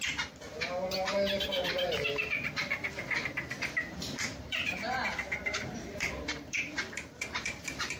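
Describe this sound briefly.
Caged black francolin calling, with pitched, gliding cries, among many sharp clicks and taps.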